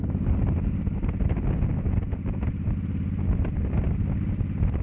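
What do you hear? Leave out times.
Cruiser motorcycle engine running steadily at road speed, with wind and road noise mixed in.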